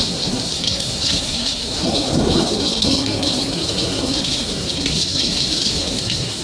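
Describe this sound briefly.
Thunderstorm: rain falling steadily with thunder rumbling.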